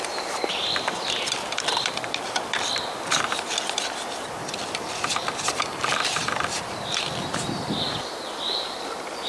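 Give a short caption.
Wooden frame-saw parts and gear being handled on a fur mat: rustling and light clacking in two busy spells.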